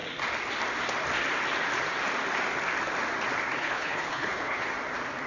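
Audience applauding, starting just after the start and fading out near the end.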